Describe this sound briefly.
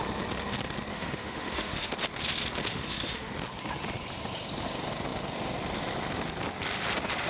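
Onboard sound of a 200cc Honda rental kart's engine at racing speed, its pitch rising and falling as the driver accelerates and lifts through the corners.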